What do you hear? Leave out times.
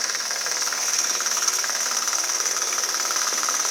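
Small single-cylinder engine of a walk-behind hand tractor running steadily under load, its rapid knocking beat unbroken as the rotary tiller churns through grassy soil.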